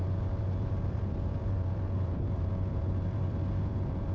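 Bass boat's outboard motor running steadily at speed: a constant low drone with an even hiss over it.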